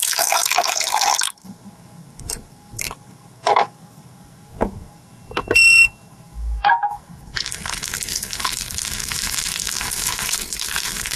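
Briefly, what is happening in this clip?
Close-up handling of makeup products.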